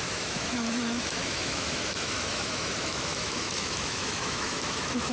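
Steady rush of falling water, an even hiss with no rhythm, with a short hummed voice sound about half a second in and another near the end.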